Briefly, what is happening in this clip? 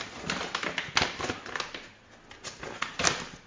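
Irregular rustling and crinkling of paper as a manila envelope is handled and opened by hand.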